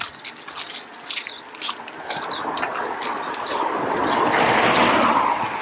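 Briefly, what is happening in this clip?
Footsteps crunching in snow at a steady walking pace. A vehicle approaches and passes.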